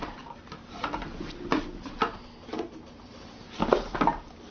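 Small objects being handled: a scatter of light clicks and knocks, with a louder cluster about four seconds in.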